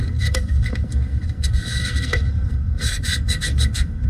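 Light clicks and short rubbing scrapes as fingers work the loose coil spring of the oil filter standpipe's pressure bypass inside the open oil filter housing of a Ford 6.0 diesel, with a quick cluster of scrapes about three seconds in.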